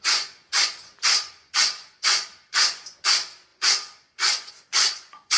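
Fried almonds rattling in a perforated steel colander as it is shaken and tossed in a steady rhythm, about two tosses a second, each a quick rattling swish.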